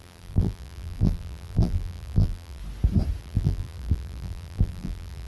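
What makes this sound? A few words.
phone taps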